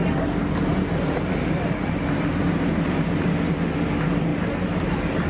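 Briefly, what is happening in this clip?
Busy city street ambience: crowd chatter over a steady low hum of traffic.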